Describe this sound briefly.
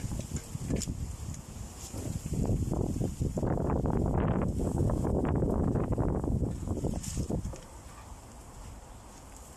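A spade scooping and scraping soil and tipping it into a plastic plant pot to heel in a laurel.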